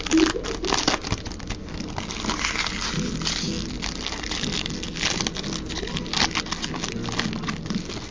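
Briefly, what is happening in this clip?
Foil wrappers of baseball card packs crinkling as they are handled and torn open by hand: a dense, irregular crackle.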